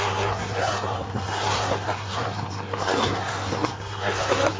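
Floodwater sloshing and splashing around the legs of people wading through it, over a steady low hum.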